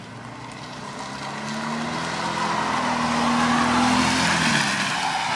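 A front-wheel-drive VW Golf sliding sideways with lunch trays under its rear wheels. The engine runs at steady revs under a harsh scraping hiss from the trays and tyres on the pavement. The sound grows steadily louder as the car comes close and cuts off suddenly near the end.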